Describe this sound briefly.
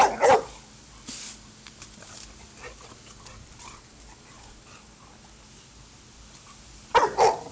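Boxer dogs barking at play.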